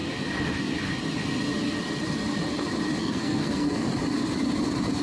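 PKP Intercity EP07 electric locomotive hauling a passenger train into the station, a steady rumble and hum that slowly grows louder as it draws near.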